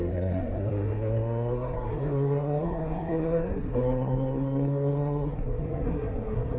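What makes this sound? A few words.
motorcycle engine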